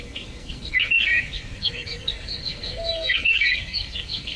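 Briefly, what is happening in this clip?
Songbirds chirping and trilling in many short, overlapping calls.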